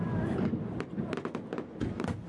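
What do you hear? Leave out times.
Aerial fireworks shells bursting one after another.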